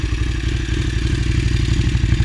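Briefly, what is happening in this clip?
KTM 1290 Super Duke's V-twin engine through an SC-Project slip-on exhaust.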